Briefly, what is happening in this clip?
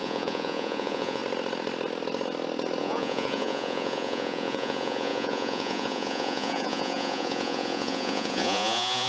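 Ported Stihl MS460 Magnum chainsaw with a gutted-muffler bark box, idling loudly.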